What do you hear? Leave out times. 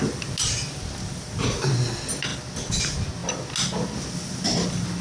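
Irregular metallic clinks and taps of hand tools and steel parts being handled during car underchassis work.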